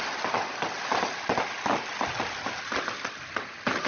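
Fireworks crackling: a dense, irregular run of rapid pops and sharp bangs over a steady crackling hiss, with a few louder reports.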